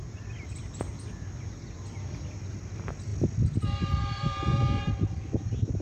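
Approaching Pakistan Railways GEU-40 diesel-electric locomotive hauling an express train, its low rumble growing louder. About three and a half seconds in, it sounds a multi-tone horn blast lasting about two seconds.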